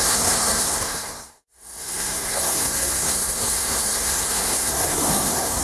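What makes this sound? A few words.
steam locomotive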